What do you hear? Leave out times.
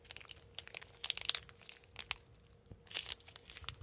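Foil-lined snack wrapper crinkling and crackling as food is bitten and eaten from it, in short bursts.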